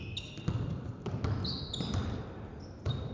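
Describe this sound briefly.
A basketball bouncing on a gym floor in irregular thuds, with short high-pitched sneaker squeaks on the court in between.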